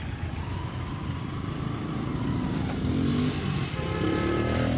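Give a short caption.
Street traffic: vehicle engines running with a steady low rumble, broken by several short high-pitched beeps.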